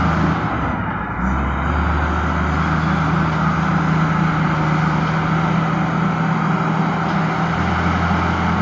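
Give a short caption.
Diesel engine of a wheeled loader-backhoe working, running steadily with a low hum that grows and eases in stretches as the machine works, dropping back briefly a few times.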